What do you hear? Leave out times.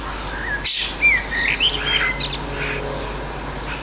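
Common starlings chattering.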